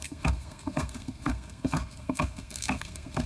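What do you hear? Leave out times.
Chef's knife slicing red chillies on a thick wooden chopping block.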